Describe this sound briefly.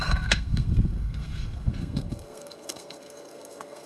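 Close-up handling of a white plastic wall plate and cable: the light plastic rattles and clicks over low handling noise.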